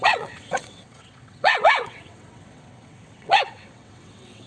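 Small puppy barking: five short, high barks, each falling in pitch, two of them close together in the middle.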